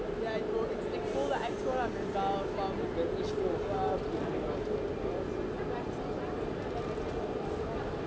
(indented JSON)
{
  "title": "Brussel, Belgium - Brussels Centraal Station",
  "date": "2018-08-25 11:57:00",
  "description": "The Brussels Central station, a big underground train station. Walking into the main hall with huge reverb and after, listening to a train leaving the platform 6. This is the busiest station of the world. Only with 6 tracks, a train every 20 seconds in business day and rush hour.",
  "latitude": "50.85",
  "longitude": "4.36",
  "altitude": "35",
  "timezone": "GMT+1"
}